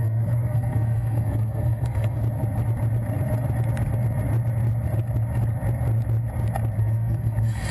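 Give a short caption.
Loud, steady low drone and road rumble from riding a bicycle on wet city streets, picked up through a handlebar-mounted GoPro Hero 2's waterproof housing.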